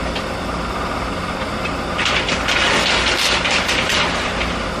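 Plastic bag of shredded cheese crinkling as it is shaken out over a pan, a run of short rustles from about two seconds in, over a steady low hum.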